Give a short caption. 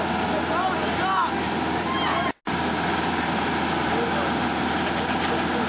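Fire engine's diesel engine running steadily at raised revs to drive its pump.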